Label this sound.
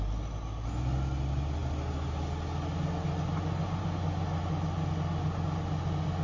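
bulldozer engine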